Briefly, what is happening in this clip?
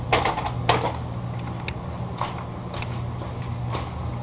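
Paint roller and tools being handled while a door is painted, over a steady low hum.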